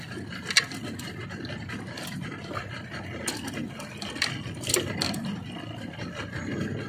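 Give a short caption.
Suzuki outboard motor running steadily at low trolling speed, with scattered light clicks and scrapes of fishing tackle being handled.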